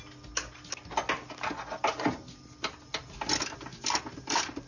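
Irregular metallic clicks and knocks of hand tools and a socket extension working on bolts in a car's engine bay, a few sharp clanks spaced about half a second to a second apart, closer together near the end.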